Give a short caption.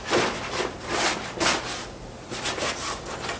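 Black vintage domestic sewing machine running steadily, stitching heavy black fabric.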